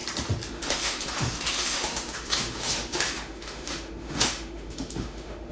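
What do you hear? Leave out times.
Brown kraft paper rustling and crinkling in irregular bursts as it is handled and folded for gift wrapping.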